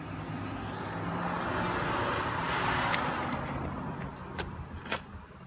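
A road vehicle passing by outside, heard from inside a car: it swells up, is loudest about halfway through, and fades away. A low steady hum runs underneath, and two sharp clicks come near the end.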